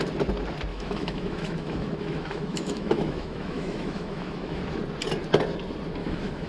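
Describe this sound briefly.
Mountain bike rolling downhill over a rough stone-paved lane: a steady rumble of the tyres on the stones, with sharp clacks and rattles from the bike at the bumps.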